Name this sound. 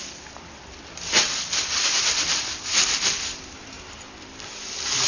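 straw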